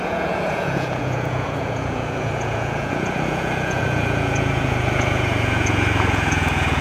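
Quad bike (ATV) engine running steadily as it rides toward the listener, growing gradually louder as it approaches.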